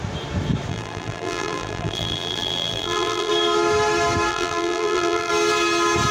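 A horn sounding one long steady blast of several tones held together, about three and a half seconds long, cutting off suddenly near the end; fainter tones come in a second or so before it.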